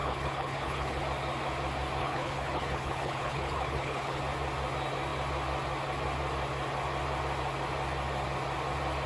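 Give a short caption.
A train standing at the platform with its machinery running.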